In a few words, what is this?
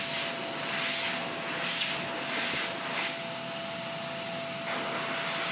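hand dryer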